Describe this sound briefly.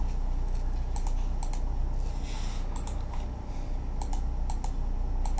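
Computer keyboard typing: irregular, scattered keystrokes, some in quick clusters, over a steady low hum.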